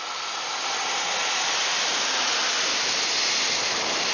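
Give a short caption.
JR Freight EF65 electric locomotive and its long train of container wagons passing through a station: the rumble builds as the locomotive approaches.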